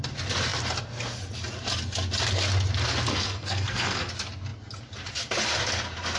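Aluminium foil crinkling and rustling in irregular crackles as it is peeled off a pot of biryani to break its dum seal, over a steady low hum.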